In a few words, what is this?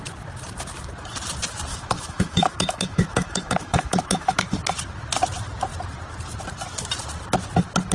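machete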